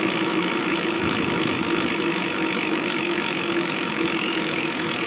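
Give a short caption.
Bicycle rear wheel spinning freely and slowly coasting down past a freshly re-padded Tektro hydraulic disc brake, the freehub ratcheting as it turns.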